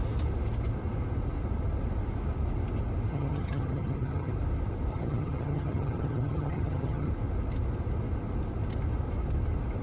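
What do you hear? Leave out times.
Steady low rumble of a car idling, heard from inside its cabin, with a few faint small clicks.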